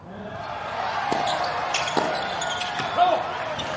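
Tennis ball struck by rackets during a doubles rally: a few sharp hits roughly a second apart. Voices from the court and crowd run underneath.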